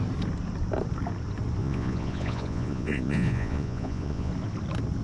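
Wind buffeting the microphone and water lapping around a kayak, with scattered light clicks and taps and one brief higher-pitched sound a little past the middle.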